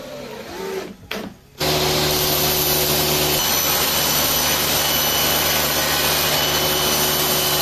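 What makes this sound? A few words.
table saw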